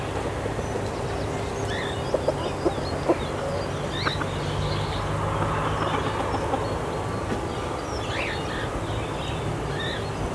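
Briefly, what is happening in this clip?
Chickens clucking softly while foraging, with scattered short calls and a few sharp clicks.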